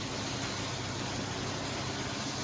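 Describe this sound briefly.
Christ C100 rollover car wash at work on a car: water spraying from the gantry and rotating brushes scrubbing the body, a steady loud rushing noise.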